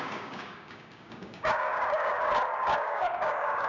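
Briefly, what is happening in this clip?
Dogs barking and yipping at play in a near-continuous din.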